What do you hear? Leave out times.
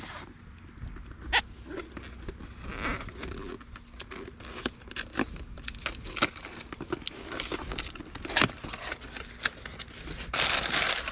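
Cardboard boxes and plastic packaging being handled and opened: scattered clicks and knocks.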